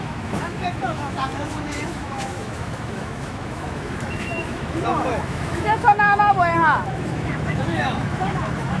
Changshou St., Sanchong Dist., New Taipei City - Walking in the traditional market
Walking in the traditional market
Sony Hi-MD MZ-RH1 +Sony ECM-MS907